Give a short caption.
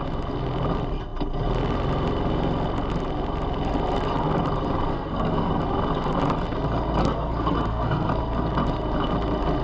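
ATV engine running steadily as the machine rides over a bumpy dirt trail, with a few short knocks from the bumps.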